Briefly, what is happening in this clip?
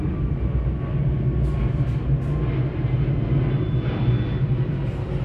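A steady low rumble.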